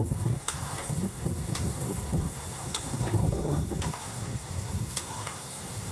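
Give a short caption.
Narrow-gauge steam train running.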